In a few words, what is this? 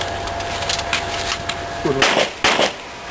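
gunshot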